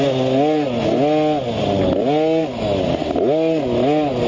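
KTM 50 two-stroke pee-wee dirt bike engine revving up and dropping back about five times as the throttle is opened and closed on a twisty trail.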